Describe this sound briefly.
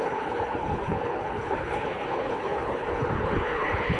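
Large off-highway mining haul truck's diesel engine running as it drives across the pit, a steady drone carried over distance.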